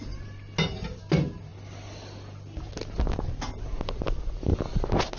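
A large kitchen knife cutting cooked pork fillet on a wooden chopping board: a few sharp knocks of the blade on the board in the first second and a half. After that comes a denser run of rumbling, rubbing and knocking as the camera is handled and moved, with one louder knock near the end.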